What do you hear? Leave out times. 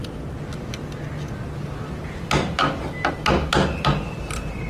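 Hand chisel cutting a slot into a wooden handle blank: a few sharp knocks.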